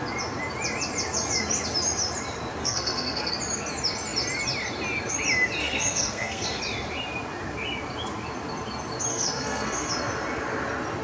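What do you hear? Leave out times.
Birds singing outdoors: repeated quick, high chirps and trills, over a steady background hiss.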